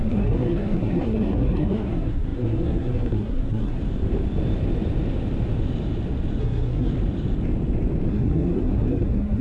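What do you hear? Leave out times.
Wind rushing over the microphone of an action camera on a tandem paraglider in flight: a steady, low, buffeting rumble.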